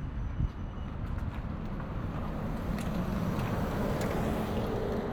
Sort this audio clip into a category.
Sound effects > Vehicles